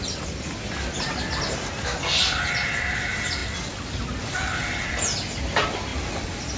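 Two calls from a farm animal: one lasting under a second about two seconds in, and a shorter one about four and a half seconds in.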